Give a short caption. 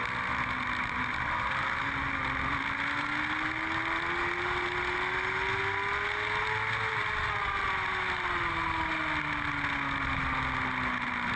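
Motorcycle engine under way heard from an onboard camera, buried in heavy wind rush on the microphone.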